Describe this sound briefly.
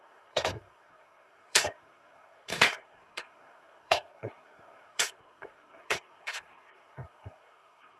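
Screwdriver and pliers clicking and tapping against the LED strips of an LCD TV's backlight panel.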